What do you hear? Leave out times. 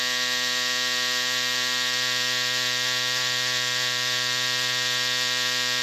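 Pneumatic reciprocating air saw cutting through a plastic trim panel.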